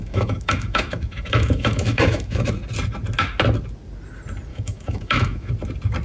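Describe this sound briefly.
Small brush spreading epoxy glue inside a carved pocket in a wooden decoy body: faint, irregular scratching and dabbing strokes.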